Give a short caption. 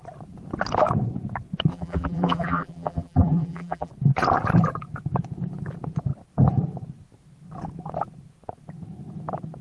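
Muffled underwater noise heard through a camera housing: irregular low rumbling with many small knocks and clicks, and a few stronger gurgling bursts, as a freediver handles his line and gear.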